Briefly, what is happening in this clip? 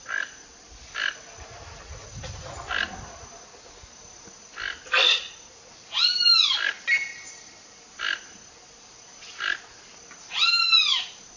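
Toco toucan calling.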